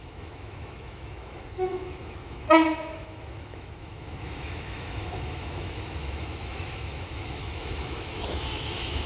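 Class 150 diesel multiple unit sounding its two-tone horn on the approach: a short higher note, then a louder, lower note about a second later. The rumble of the train's engines and wheels then grows steadily louder as it runs in alongside.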